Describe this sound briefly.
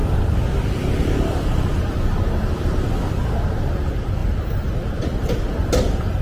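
Street traffic: a steady rumble of passing vehicle engines and road noise.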